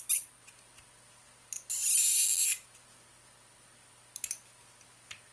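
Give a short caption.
Plastic segments of a Rubik's Snake being twisted by hand: irregular sharp clicks as the wedges turn and snap into place.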